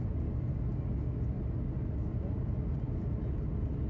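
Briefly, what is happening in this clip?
Cabin noise of a widebody twin-engine jet airliner on approach, heard from a window seat over the wing: a steady, deep rumble of the turbofan engines and rushing air, with a fainter hiss above it.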